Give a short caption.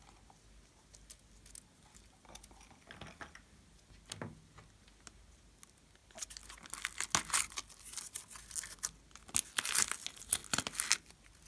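Small polystyrene foam beads crackling and rustling as they are scooped up by hand and pressed into slime.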